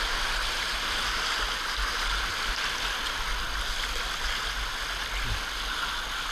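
Whitewater rushing steadily around a kayak running a high-water river through big standing waves, with a low rumble under the hiss of the water.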